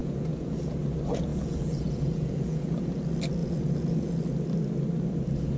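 Steady low rumble with a hum under it, and two faint short chirps about one and three seconds in.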